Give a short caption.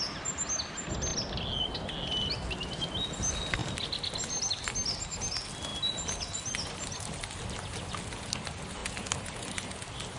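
Several songbirds singing and chirping.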